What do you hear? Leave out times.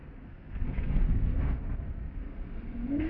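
Mud-racing Jeep's engine revving hard at full throttle through a dirt pit.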